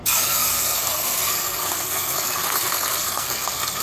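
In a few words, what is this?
frying meat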